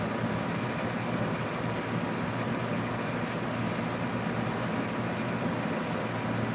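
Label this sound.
room noise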